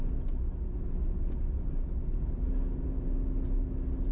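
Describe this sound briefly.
Car driving along, a steady low rumble of engine and road noise with a faint engine hum coming and going.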